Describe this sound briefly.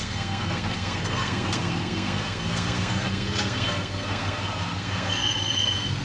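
Rock-crawling buggy engine running at low speed, its pitch rising and falling with the throttle as it works over rock ledges. Short high squeaks come through a few times.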